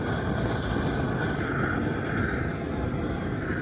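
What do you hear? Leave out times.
Hose-fed gas torch burning with a steady rushing flame, singeing the fur off a mongoose carcass.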